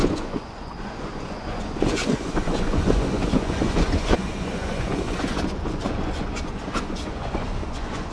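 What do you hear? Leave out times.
Mountain bike riding fast down a rocky dirt singletrack: steady rattle and tyre noise with frequent sharp knocks as it runs over rocks and roots.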